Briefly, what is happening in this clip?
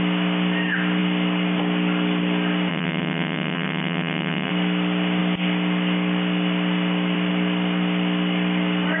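A steady electrical hum made of several unchanging low tones, with a few faint, short high chirps now and then.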